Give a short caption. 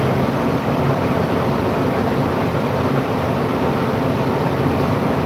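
Steady machine hum with an even rushing noise, unchanging throughout.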